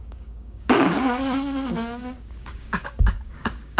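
A man laughing: one drawn-out, wheezy laugh about a second in, then a run of short, breathy chuckles.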